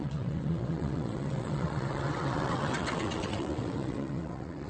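RMC I-Box hybrid roller coaster train running along its steel track on a wooden structure: a steady low roar with a short rattle about three seconds in, easing near the end.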